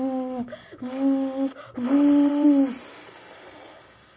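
A child's voice making three steady, held vocal noises, each under a second and about a second apart, in mimicry of a brain working hard. A hiss comes in with the third and fades away over the next two seconds.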